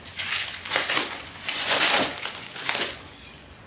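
Plastic stretch wrap being slit with a knife and pulled off a wrapped metal part, crinkling in several irregular bursts that die down after about three seconds.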